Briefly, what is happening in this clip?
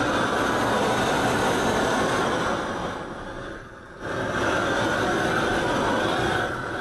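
Handheld propane searing torch running: a loud, steady roar of the flame as it sears barbecue-sauced pork.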